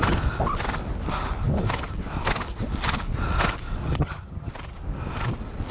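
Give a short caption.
A horse's hoofbeats drumming on turf at speed, with wind rushing over the helmet-camera microphone.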